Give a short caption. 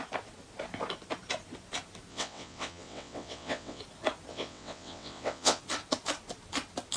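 Close-miked wet chewing of a person eating oily mutton fat curry and rice by hand, with many small sharp mouth clicks.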